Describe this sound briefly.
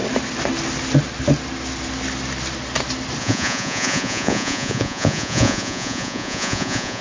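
Hands rummaging in a cardboard box of wrapped dumbbell parts: plastic bags and foam wrap rustling, with a string of sharp knocks as the plastic-cased weight plates are shifted. A steady low hum runs underneath.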